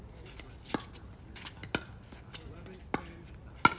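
Pickleball paddles hitting a plastic pickleball in a doubles rally: sharp pops about once a second, with fainter ticks between, the loudest hit near the end.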